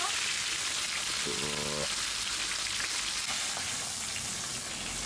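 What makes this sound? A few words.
frying fish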